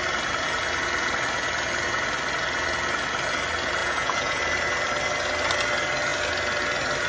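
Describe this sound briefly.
Electric mixer motor running steadily, beating butter, sugar and eggs into pound cake batter, with a few sharp clicks.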